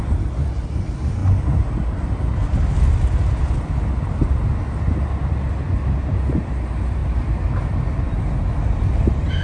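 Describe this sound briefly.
A car driving, heard from inside the cabin: a steady low rumble of road and engine noise.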